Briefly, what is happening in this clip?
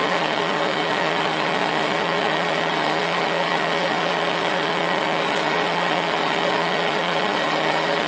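Steady mechanical hum of a small electric motor, several constant tones over an even hiss, unchanging throughout.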